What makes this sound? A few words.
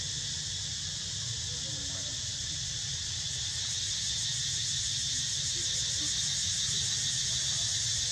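insects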